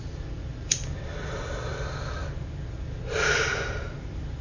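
A man breathing in a pause between sentences: a sharp click about a second in, then two audible breaths, the second one louder. A steady low hum runs underneath.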